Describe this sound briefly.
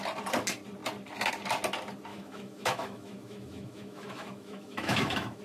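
Plastic toys clattering and knocking together as they are picked up and set down, in scattered bursts of clicks over a faint steady hum.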